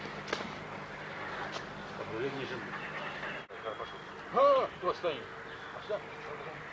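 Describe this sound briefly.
Indistinct men's voices in short, scattered phrases on old camcorder sound.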